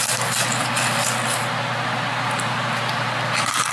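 Chewing and crunching of freeze-dried astronaut ice cream close to the microphone: a few soft crunches in the first second and a half, then a louder burst of crackling near the end.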